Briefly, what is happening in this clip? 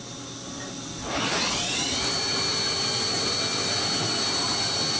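1997 Haas VF-2 CNC vertical mill running: after a noisy stretch and a brief quieter pause.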